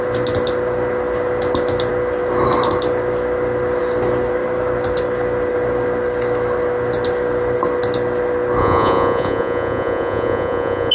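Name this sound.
computer keyboard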